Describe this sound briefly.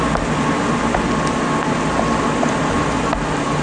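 Steady motor hum of gelato-making machinery, with a few light clicks.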